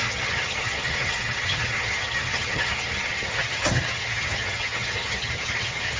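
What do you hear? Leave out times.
Whole red sea bream frying in oil in a pan, giving a steady sizzle, with a couple of faint knocks.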